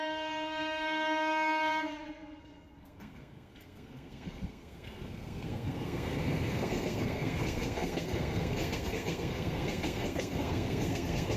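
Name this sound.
train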